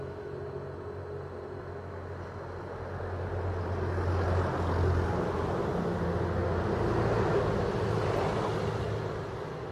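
A passing vehicle: a steady low hum at first, then a broad rushing noise that swells over several seconds and fades away toward the end.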